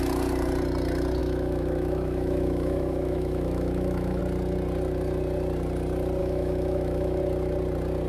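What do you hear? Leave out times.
Honda GX200 single-cylinder four-stroke engine driving a ketinting long-tail propeller on a wooden jukung boat.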